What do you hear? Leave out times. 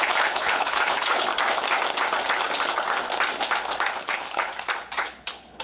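Small audience applauding, many hands clapping quickly and evenly.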